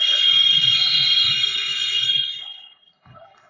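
Gymnasium scoreboard horn sounding the end of the first quarter: one loud, steady buzz of about two and a half seconds, starting a fraction of half a second in.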